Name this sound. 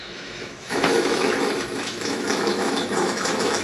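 slurping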